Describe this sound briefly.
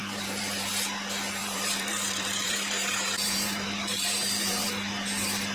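Electric wood lathe's motor humming steadily while a hand chisel cuts into the spinning glued-up wooden blank, a rough hiss that rises and falls as the tool bites.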